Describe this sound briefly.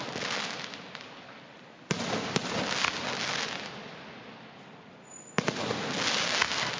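Aerial firework shells bursting in a steady sequence.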